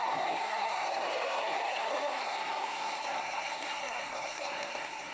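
Audience applauding, with a few voices calling out over the clapping; it is loudest early and fades slowly toward the end.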